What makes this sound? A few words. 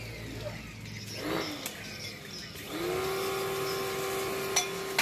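motor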